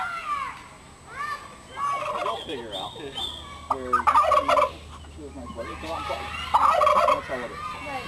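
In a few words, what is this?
turkey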